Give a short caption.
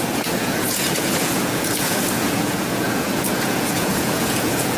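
A few sharp clicks and snips from pliers working a cable at a small circuit board on an opened car radio unit.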